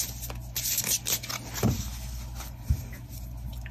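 A mini tarot deck being shuffled by hand, with cards sliding together and giving soft scattered clicks and taps. The sharpest tap comes a little under two seconds in.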